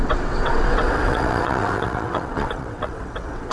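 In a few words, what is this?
turn signal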